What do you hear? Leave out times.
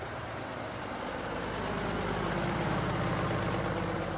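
Engines of vintage Brockway heavy trucks running as they drive by slowly in a line.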